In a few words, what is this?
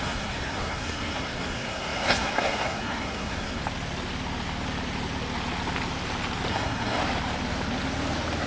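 engine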